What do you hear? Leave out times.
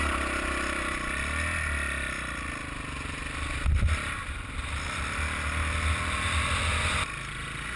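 Off-road trail motorcycle engine heard from the rider's helmet camera, its pitch rising and falling with the throttle. Several sharp knocks and clatters come through as the bike jolts over rutted ground.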